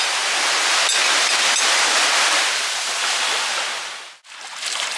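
Gentle sea waves washing onto a sandy beach: a steady rushing noise that dies away about four seconds in and comes back just before the end.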